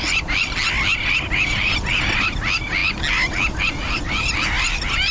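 Starlings and yellow-billed kites squawking, a dense, unbroken chatter of short, quick calls overlapping one another.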